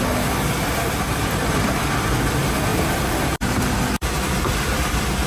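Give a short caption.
A small electric-motor-driven workshop machine runs steadily: a dense mechanical noise with a steady low hum.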